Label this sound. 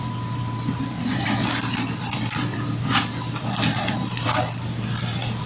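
clicks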